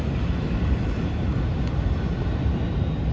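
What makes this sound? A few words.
train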